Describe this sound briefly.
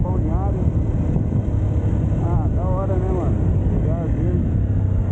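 Honda XR 200 dirt bike's single-cylinder four-stroke engine running steadily while under way.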